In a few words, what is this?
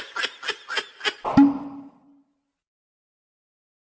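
laughter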